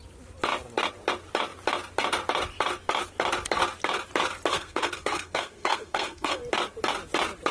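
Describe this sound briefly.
Large knife chopping raw chicken on a wooden log chopping block.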